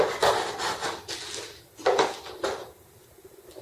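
Cardboard box and plastic packaging being handled as a bagged network switch is lifted out: a few short rustling, scraping bursts, then it goes nearly quiet about three seconds in.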